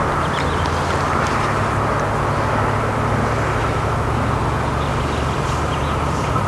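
Level-crossing warning bells ringing continuously while the barriers are down, over a low steady hum from the approaching train.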